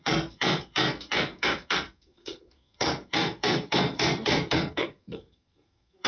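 Mallet blows driving a curved carving gouge into wood, about three sharp strikes a second, in two runs broken by a pause about two seconds in and another near the end. The gouge is cutting the hollow between the claws of a ball-and-claw foot.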